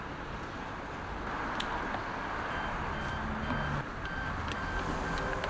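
A steady rushing noise like road traffic, with a few faint clicks.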